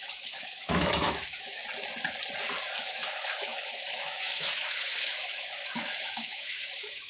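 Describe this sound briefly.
Thick sauce simmering in a wok, bubbling and popping unevenly.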